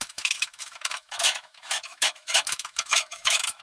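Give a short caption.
Wooden furring strips being gathered and handled: dense, irregular clattering with many quick clicks and knocks.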